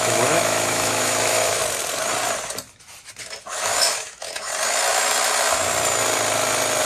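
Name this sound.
electric knife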